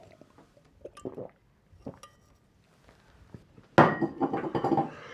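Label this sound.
dishes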